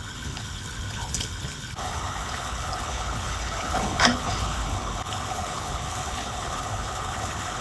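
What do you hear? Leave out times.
Kitchen cooking sounds.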